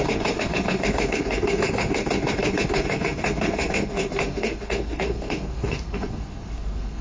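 Model vacuum (flame-licker) engine running after its flywheel is flicked by hand: a rapid, even clatter of about seven ticks a second. The ticks slow and stop about six and a half seconds in as the engine runs down.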